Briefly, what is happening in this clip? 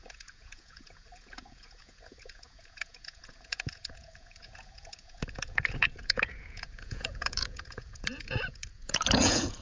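Muffled underwater sound of a diver in murky water, with many small scattered crackling clicks.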